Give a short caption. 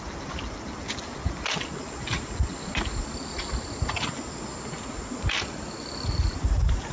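Insects trilling in a steady, high-pitched drone, faint, with scattered sharp clicks.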